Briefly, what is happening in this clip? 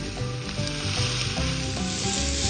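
Minced meat on lavash sizzling as it is laid meat-side down in a hot, lightly oiled pan.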